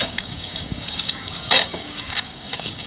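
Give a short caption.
Hammer striking a round aluminium patch disc held on an iron stake anvil, shaping the patch for a leaking pot.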